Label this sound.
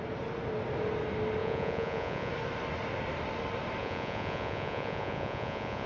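jet engine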